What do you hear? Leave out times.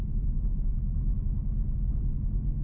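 A car driving slowly on a rough road: a steady low rumble of engine and tyres, with occasional faint ticks and knocks.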